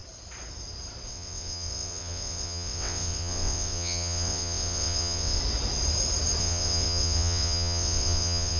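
Chorus of night insects: a steady high-pitched trill, fading in over the first few seconds, over a faint low rumble.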